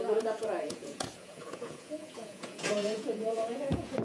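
Children's voices, low and indistinct, over a crackling rustle from a handheld phone or camera being moved about, with a sharp knock about a second in and another near the end.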